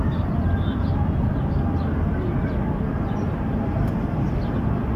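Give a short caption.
Steady low outdoor background rumble.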